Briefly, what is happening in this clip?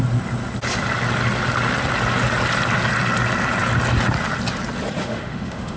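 Thin soy-and-mirin sauce coming to a boil in a small metal saucepan.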